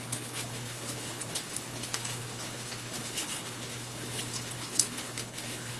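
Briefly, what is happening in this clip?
Kitchen knife scraping a bluegill's skin away from the fillet on a plastic cutting board.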